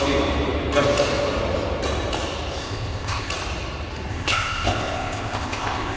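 Badminton racket strikes on a shuttlecock during a doubles rally: a few sharp hits, about a second in and again after four seconds, over the low hum of the hall.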